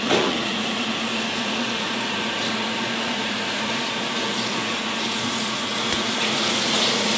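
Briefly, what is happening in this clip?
Steady machine hum with a constant low drone, with a few soft knocks and taps from knife work on a plastic cutting board.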